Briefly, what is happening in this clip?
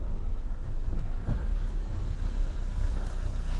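Dacia Duster driving slowly over a rough, rutted dirt lane: a steady low rumble of engine and tyres, with scattered short knocks from the suspension and body.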